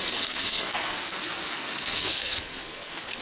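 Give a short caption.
Sea surf washing and splashing against shore rocks, with wind on the microphone.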